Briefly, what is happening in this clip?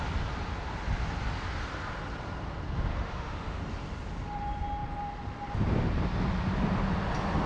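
Buses driving past close by, their diesel engines running and pulling away.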